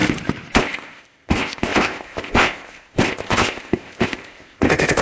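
M16A4 service rifle fire in three quick strings of shots, then near the end a sustained rapid burst of M240B machine-gun fire.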